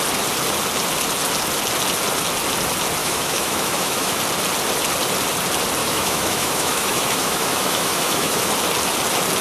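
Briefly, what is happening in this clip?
Heavy rain falling as a steady, even hiss.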